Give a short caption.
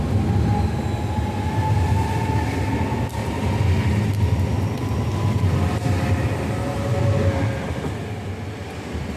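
ICE 3neo high-speed electric train pulling away from the platform. Its traction drive gives a steady whine that slowly rises in pitch as it gathers speed, and a heavy wheel rumble swells as the carriages roll past.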